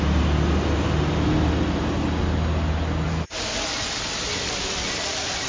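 A steady low hum under a noisy street background, cut off suddenly about three and a half seconds in; then heavy rain falling on a pool of water, an even hiss.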